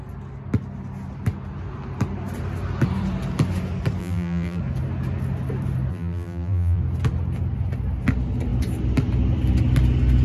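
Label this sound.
basketball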